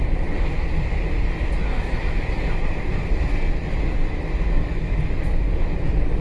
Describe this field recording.
from Yilan Station to Luodong Station, Binaural recordings, Zoom H4n+ Soundman OKM II